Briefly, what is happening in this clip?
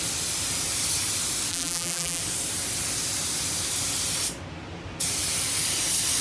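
Compressed-air paint spray gun spraying clear coat, a steady hiss of air and atomised paint.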